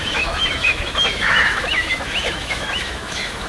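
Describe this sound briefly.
Animal calls.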